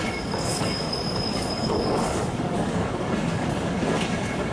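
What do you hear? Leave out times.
Passenger train coaches running at speed, heard from the open doorway: a steady rumble with regular clicks of the wheels over the rail joints.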